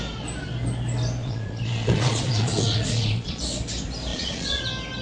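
Caged bullfinch singing. Clear whistled notes come first, then a quick run of high chirps and trills in the middle, and a longer whistled note with overtones near the end.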